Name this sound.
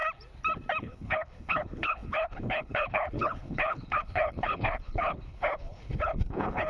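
dog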